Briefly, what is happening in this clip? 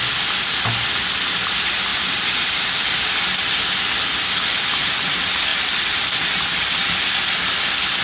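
Food frying in hot oil in a wok.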